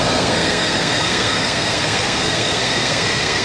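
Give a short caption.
F-35 Lightning II's Pratt & Whitney F135 turbofan running with a steady high whine over a rush of noise.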